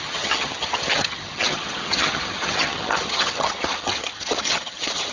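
Footsteps, about two a second, over a faint hiss, fading toward the end.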